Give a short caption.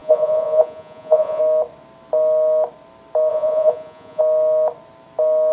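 Touch-tone dialing on a push-button telephone: a quick run of DTMF beeps.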